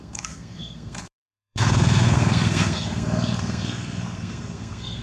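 Outdoor ambience: a brief dropout, then a loud low rumble that fades away over a few seconds, with high chirps repeating about twice a second.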